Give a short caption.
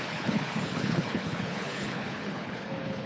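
Gusty wind buffeting the microphone over a steady rushing noise of heavy storm surf and traffic on a wet road.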